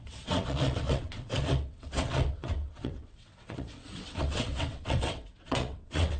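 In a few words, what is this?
hand saw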